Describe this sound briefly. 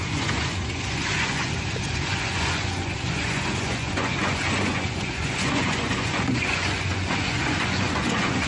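Sand-fried crackers (kerupuk pasir) scraping and rattling in hot sand inside a metal frying drum as they are stirred with a metal rod and scooped out, over a steady low hum.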